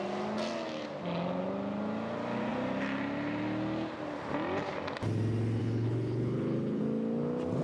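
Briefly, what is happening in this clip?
Chevrolet Corvette V8 engines accelerating hard past the roadside one after another. Each engine note climbs in pitch, drops back and climbs again as the cars pull away.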